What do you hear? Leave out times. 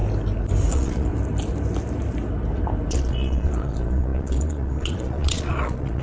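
Close-up eating sounds of a person biting and chewing grilled chicken and flatbread, with many irregular wet mouth clicks and smacks.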